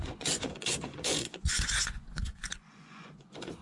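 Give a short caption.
An 8 mm hand nut driver ratcheting in runs of rapid clicks as fasteners in a dashboard radio mount are turned.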